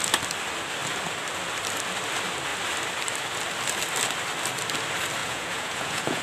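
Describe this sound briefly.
Cardboard box and clear plastic bag being handled and unwrapped by hand: scattered crinkles and crackles, a handful of them sharper, over a steady hiss.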